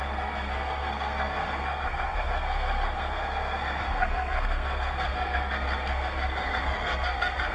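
Steady running of the VSP tug's drive: a deep rumble under a constant whine.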